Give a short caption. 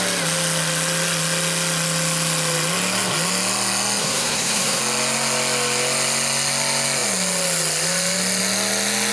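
A lifted S-10 mega truck's engine revs hard as its paddle tires spin in deep mud, the pitch climbing and sagging several times. Mud sprays alongside it. Later the sound turns choppy, with brief drops in level.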